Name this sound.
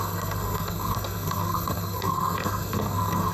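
washing machine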